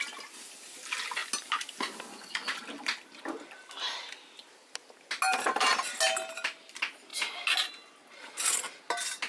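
Metal pots, bowls and utensils clinking and clattering in a series of sharp knocks, busiest past the middle. Near the start, water is poured into the metal plate lid on top of the cooking pot.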